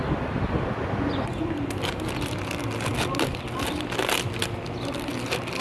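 Thin plastic parts bag crinkling and rustling as it is pulled open by hand, a dense run of sharp crackles starting about one and a half seconds in.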